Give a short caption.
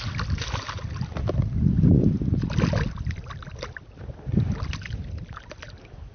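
Water splashing and sloshing in irregular bursts, mixed with low rumbling gusts on the microphone.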